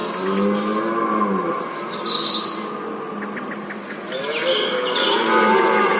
Deer rut - Brame Cerf 02
Deer rut - Brame Cerf
OKM II binaural capsules
ZoomH5
Senheiser MKE600
nature, deer, animals, forest, cerf, field-recording